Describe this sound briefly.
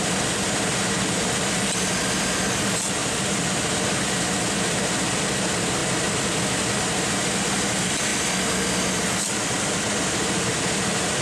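Car engine idling under the open hood with the air conditioning on max, a steady running noise.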